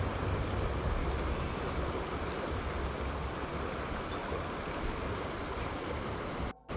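Creek water rushing steadily over a rocky riffle, with a low rumble underneath; the sound cuts out for a moment near the end.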